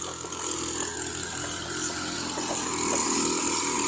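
An engine-driven machine running steadily, a continuous mechanical drone that grows a little louder about three seconds in.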